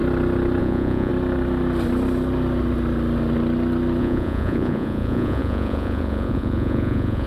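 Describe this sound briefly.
ATV engine running under way, its pitch rising and falling as the rider speeds up and eases off.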